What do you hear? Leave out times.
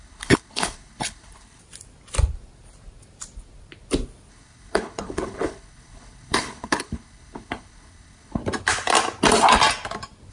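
Pink glossy slime squeezed and stretched by hand, making sharp clicks and crackles in spells with quiet gaps between.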